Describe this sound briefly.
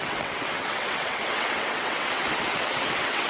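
Jet roar from an Airbus A350-941's two Rolls-Royce Trent XWB turbofans as the airliner passes low over the threshold, touches down and rolls out along the runway.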